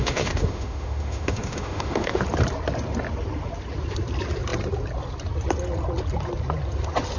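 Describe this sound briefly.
Sea water washing and trickling among shoreline rocks, with a few sharp clicks and knocks scattered through.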